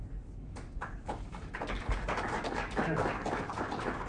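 Audience applauding, a few claps about a second in that quickly build into full, steady applause.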